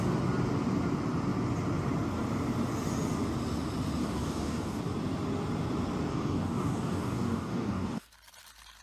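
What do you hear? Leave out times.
Large hydraulic mining shovel's diesel engine and hydraulics running steadily under load as it digs rock and swings to load a haul truck.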